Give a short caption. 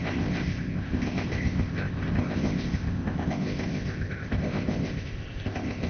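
Coal hopper cars of a Norfolk Southern freight train rolling past, their wheels clicking over the rail joints in a steady, regular clickety-clack.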